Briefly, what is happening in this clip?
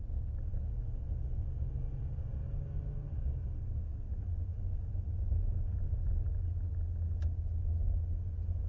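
Citroën Xantia being driven hard, heard from inside the cabin: a steady low rumble of engine and tyres, with the engine note rising and falling a few times as the car accelerates and eases off through the bends.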